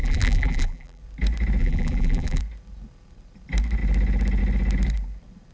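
Personal watercraft (jet ski) engine revved up in three loud bursts, each about a second long, dropping back to a low level between them.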